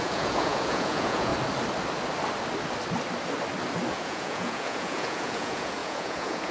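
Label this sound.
ocean waves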